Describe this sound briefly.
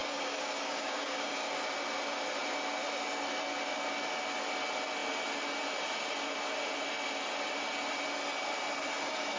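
Steady blower-like whoosh with a few faint steady tones running through it, unchanged whether or not the TIG arc is lit.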